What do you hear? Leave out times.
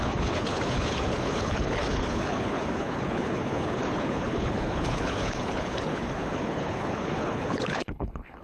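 Water pouring over a barrage into white-water rapids.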